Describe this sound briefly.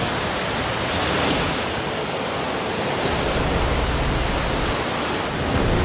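Steady rushing wash of sea water and wind, with a low rumble underneath that swells and eases.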